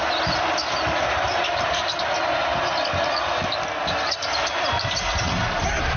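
Arena crowd noise under a basketball being dribbled on a hardwood court, with a string of short, sharp bounces.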